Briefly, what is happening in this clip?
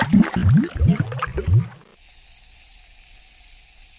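Water bubbling and gurgling in quick, rising bloops.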